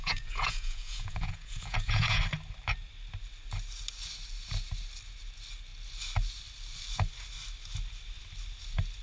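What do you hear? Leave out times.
Footsteps crunching and scuffing through dry leaf litter and twigs, coming in irregular bursts with a few sharp snaps, over a steady low rumble.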